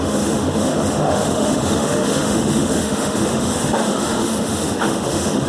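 Felt whiteboard duster rubbing across a whiteboard, wiping off marker writing, over a steady low room hum.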